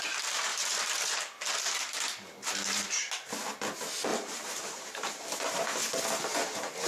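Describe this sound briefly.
Packaging being handled: a plastic bag crinkling and cardboard box inserts rustling and knocking as they are pressed and lifted, in a continuous run of crackles and small knocks.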